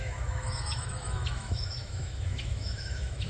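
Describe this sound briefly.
Birds calling in trees.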